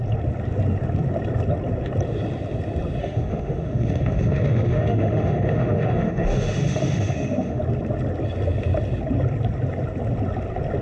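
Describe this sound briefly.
Underwater ambience through a camera housing.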